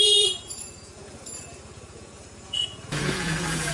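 A vehicle horn honks once, a single steady note lasting about half a second, during a motor-scooter ride through a busy street, followed by the low, quiet running of the ride. About three seconds in the sound switches to the louder bustle of a crowded shop.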